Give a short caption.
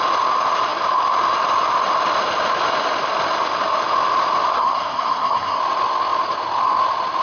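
A car driving along a paved road.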